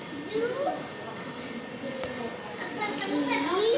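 Voices in a room with a steady background hum; a child's voice rises near the end. One sharp click about two seconds in.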